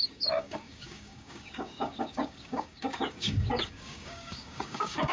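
Broody silkie hens clucking softly to their brood, a steady run of short low clucks, with a few thin high peeps from the chicks.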